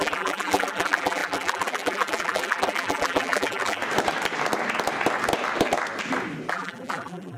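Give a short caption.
Audience applauding: dense, steady clapping that starts suddenly.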